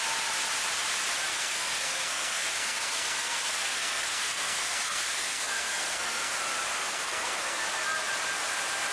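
Torrent of staged flood water pouring and crashing down a rocky set close by: a loud, steady rush of water.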